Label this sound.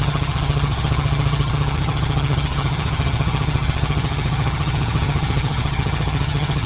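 sawmill engine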